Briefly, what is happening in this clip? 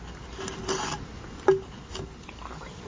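Close-up eating sounds of macarons being bitten and chewed, their crisp shells crunching. Scattered sharp clicks and taps run throughout.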